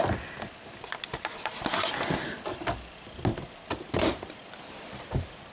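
Scattered light clicks and taps of handling at a reptile cage's sliding glass front and frame, about a dozen in all, the strongest around three and three and a half seconds in.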